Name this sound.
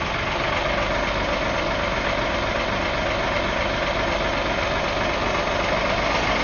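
boat engine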